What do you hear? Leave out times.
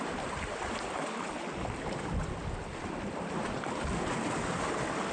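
Wind buffeting the microphone in gusts, over choppy water washing against the breakwall's rocks.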